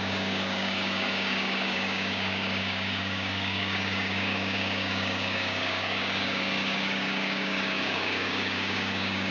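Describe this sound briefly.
International 946 tractor's diesel engine idling steadily with a low, even hum.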